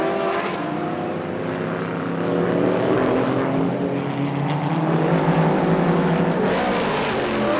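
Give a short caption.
Corvette C6 race car's V8 engine on track, heard from inside the cockpit: revving up and down, the pitch climbing under acceleration and dropping on shifts and braking.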